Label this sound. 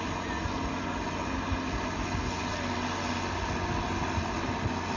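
yarder engine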